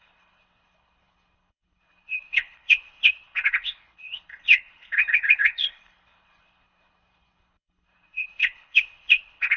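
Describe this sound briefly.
Songbird chirping.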